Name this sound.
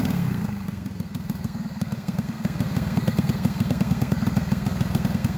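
small engine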